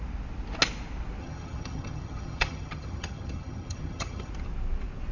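Metal letterbox door swung shut, catching with a sharp click about half a second in, then several lighter clicks and taps, over a steady low rumble.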